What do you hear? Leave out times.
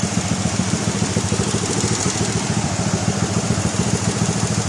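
A motorcycle engine running at a steady pitch, over a steady rushing noise.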